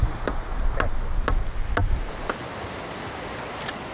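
Five sharp knocks in a row, about two a second, over a low rumble. After about two and a half seconds they give way to a steady hiss of surf and wind.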